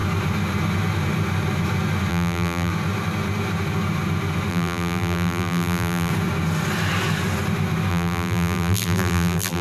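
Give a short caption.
Automatic laser cutting machine for corrugated cardboard running, with a steady low hum throughout.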